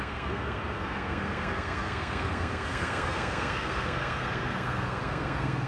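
Steady road traffic noise: vehicle engines and tyres running past, with a faint low engine hum.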